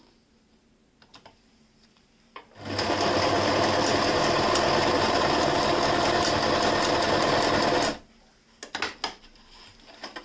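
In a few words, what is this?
sewing machine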